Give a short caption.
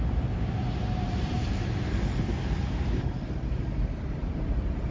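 Steady road traffic rumble from an elevated highway and nearby roads.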